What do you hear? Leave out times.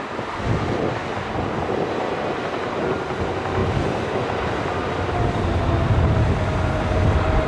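Shantui crawler bulldozer's diesel engine working hard with steady track clatter, the tracks squealing at times with a wavering pitch.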